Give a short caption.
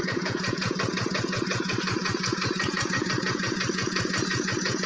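Two-wheel walking tractor's single-cylinder diesel engine running steadily with evenly spaced chugging beats, under load as it drives the tractor through mud.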